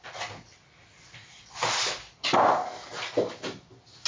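Large picture cards and a wooden kamishibai case being handled: a sliding rustle, then a thump a little past halfway through, followed by a few softer knocks.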